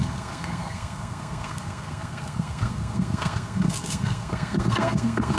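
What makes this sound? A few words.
horse hooves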